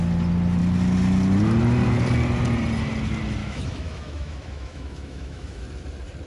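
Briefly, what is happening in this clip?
Arctic Cat snowmobile engine running under throttle.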